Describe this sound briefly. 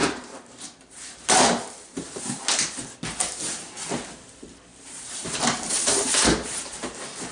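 Cardboard shipping boxes being opened and unpacked by hand: flaps pulled open and smaller boxes scraping, sliding and knocking against each other as they are lifted out, with a few sharp knocks.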